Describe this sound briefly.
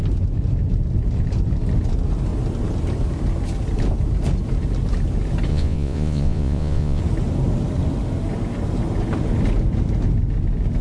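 Cabin sound of a 2006 Honda Accord automatic on the move: steady engine hum with tyre and road noise and some wind noise.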